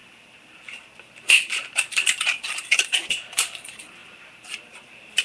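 Thin beer-can aluminium being cut to a small 1 by 2 inch strip: a loud snip about a second in, then a quick run of irregular sharp snips and clicks for about two seconds, and two more clicks near the end.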